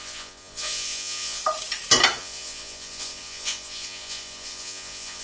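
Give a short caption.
An egg sizzling in a ceramic-coated frying pan on a gas burner, the sizzle swelling and fading, with a wooden spatula scraping the pan and three sharp knocks against it.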